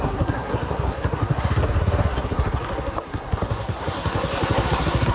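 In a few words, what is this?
motorcycle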